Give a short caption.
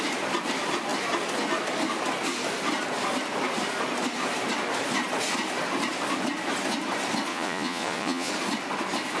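Several vintage stationary engines running together, a steady dense mechanical clatter of valve gear and moving parts without a break.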